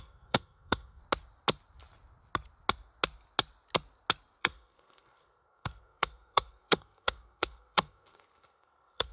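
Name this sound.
hatchet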